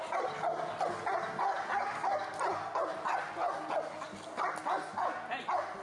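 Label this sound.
dog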